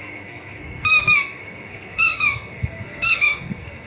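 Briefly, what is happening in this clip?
Squeaky rubber dinosaur toy being squeezed: about nine short, pitched squeaks at uneven intervals.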